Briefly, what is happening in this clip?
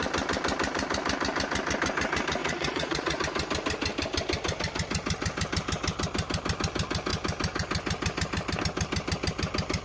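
Lister LD1 1.5 hp single-cylinder diesel engine running steadily, belt-driving a Tarpen generator, with an even rapid beat of firing strokes.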